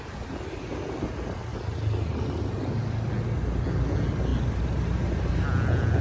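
Motorcycle engine running with road and traffic noise, heard from on the moving motorcycle. It grows louder about one and a half seconds in.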